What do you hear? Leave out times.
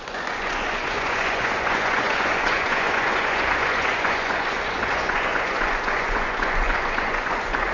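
Audience applauding.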